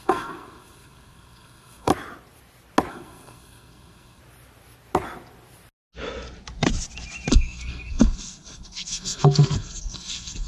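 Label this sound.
wood strikes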